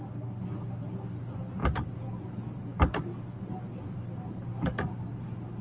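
Three sharp clicks, each a quick double click, spaced a second or two apart, over a steady low hum.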